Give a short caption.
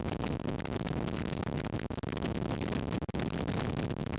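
Motorcycle engine running steadily at road speed, mixed with loud wind rushing over the microphone.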